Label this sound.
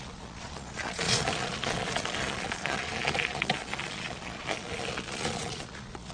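footsteps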